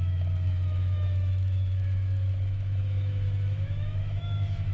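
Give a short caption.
Fire engine running at highway speed, its engine and road noise heavy inside the cab.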